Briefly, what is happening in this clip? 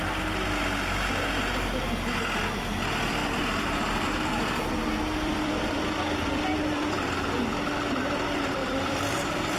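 John Deere farm tractors' diesel engines running as the tractors drive slowly past one after another, with voices alongside.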